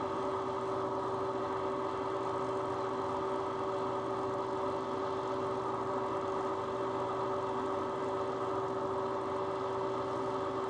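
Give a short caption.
Knee milling machine's spindle running at its fastest speed, about 2800 RPM, turning a sensitive drill chuck while a small drill bores a hole: a steady machine whine of several fixed tones that does not change.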